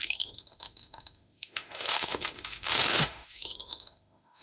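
Thin plastic crinkling and rustling as it is handled, in short crackly bursts, the loudest about three seconds in.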